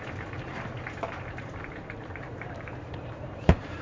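Outdoor golf-course ambience: a low, steady background hum of the gallery and grounds. One sharp click comes about three-quarters of a second before the end.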